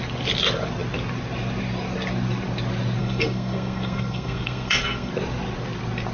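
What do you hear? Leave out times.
A person chewing a mouthful of lobster tail meat, with soft wet mouth noises and a few small clicks.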